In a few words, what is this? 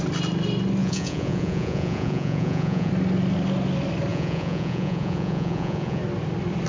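traffic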